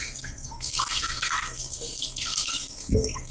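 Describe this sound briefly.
Tap water running and splashing over a metal cup being rinsed in a kitchen sink, with scattered clinks and knocks of the cup.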